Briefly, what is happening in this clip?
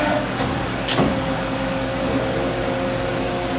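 Doosan Puma 400MB CNC lathe in operation.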